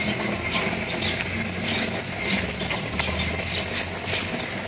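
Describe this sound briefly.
A person chewing fresh raw vegetables and herbs with the mouth closed.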